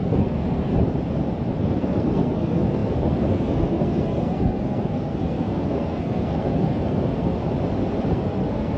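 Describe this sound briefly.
Steady low rushing road and wind noise of a car driving, with a few brief faint hisses.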